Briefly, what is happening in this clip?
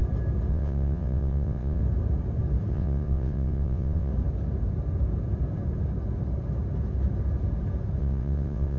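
Steady cabin noise inside an Embraer E175 airliner at low altitude on its descent: an even low rumble of engines and airflow with a few faint steady whining tones above it.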